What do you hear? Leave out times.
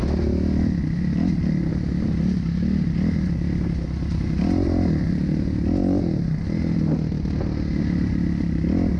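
Dirt bike engine running loud under constant throttle changes, its pitch rising and falling again and again as it is ridden over a rocky trail. Now and then there are sharp clattering knocks from stones and the bike's chassis.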